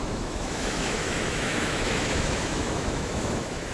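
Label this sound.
waves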